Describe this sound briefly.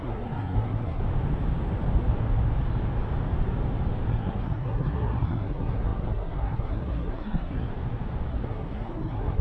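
Steady wind noise on the microphone: a constant rushing hiss, heaviest in the low end, with no distinct events standing out.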